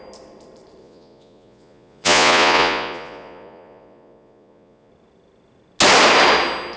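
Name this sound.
gunshot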